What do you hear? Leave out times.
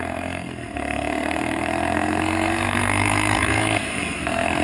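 Dirt bike engine being ridden hard on a rough trail, revving up and backing off again and again, its pitch climbing with each burst of throttle and dropping as it closes.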